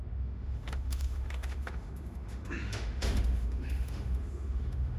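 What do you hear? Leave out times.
Scattered light clicks and knocks of small parts being handled and fitted during tail-light reassembly, over a steady low hum.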